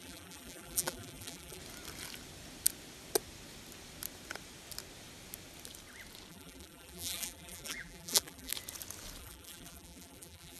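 Foam-bead slime worked by fingers in a plastic tub: scattered sharp clicks and crackles as it is poked and squeezed, with a few louder pops.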